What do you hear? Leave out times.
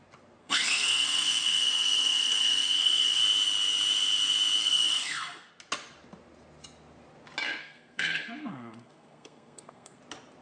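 Small electric food processor running, blending thick tahini sauce.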